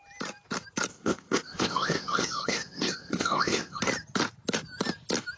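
Rapid digging strikes into gravelly ground, about three or four a second, with a metal detector's tone warbling up and down behind them.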